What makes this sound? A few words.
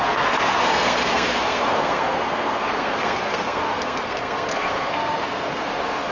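traffic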